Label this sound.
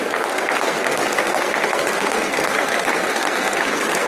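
applause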